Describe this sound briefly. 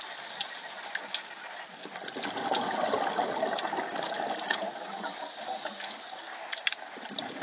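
Underwater sound of a scuba diver's breathing through a regulator.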